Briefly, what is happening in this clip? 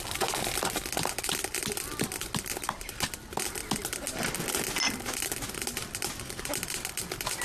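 Wooden pestle pounding garlic and chilli in a wooden mortar.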